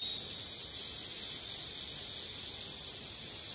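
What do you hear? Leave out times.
Steady, high-pitched insect chorus.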